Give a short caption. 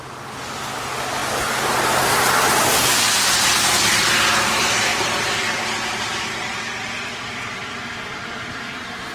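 Road traffic: vehicles passing one after another, each swelling up and fading away.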